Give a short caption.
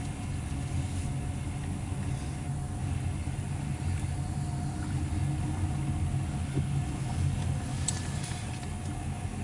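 Car driving slowly, a steady low rumble of engine and road noise.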